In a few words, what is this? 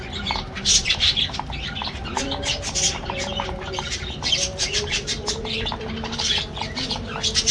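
budgerigar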